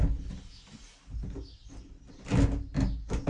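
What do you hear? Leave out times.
Plastic knocks and bumps from fitting a corrugated inflow hose into a plastic sump filter box.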